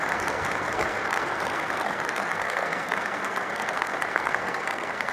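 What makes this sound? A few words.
applause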